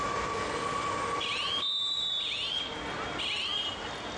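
High whistles blown several times, each gliding up into a short held note, over a steady background of crowd noise.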